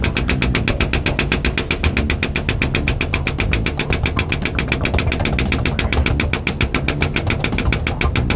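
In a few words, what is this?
hydraulic pump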